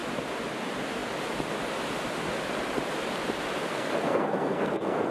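Surf breaking on a sandy beach: a steady, loud wash of waves, swelling a little near the end.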